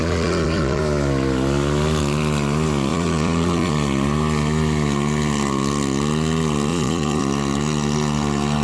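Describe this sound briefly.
Off-road go-kart engine running under load up a dirt hill, its pitch wavering up and down with the throttle.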